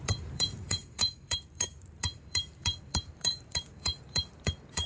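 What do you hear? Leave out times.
Wooden mallet batoning a knife through a fatwood knot. There are four strikes, a short pause.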